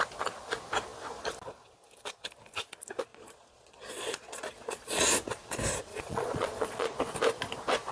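Close-up eating sounds of spicy ramen: repeated wet chewing and mouth smacks. About five seconds in there is a loud slurp of broth from a wooden ladle.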